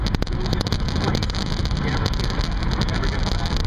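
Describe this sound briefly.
Steady road and wind noise of a car driving at highway speed, heard from inside the cabin.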